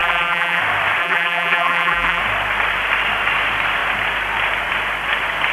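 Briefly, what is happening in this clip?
Arena crowd applauding after a point in a table tennis match.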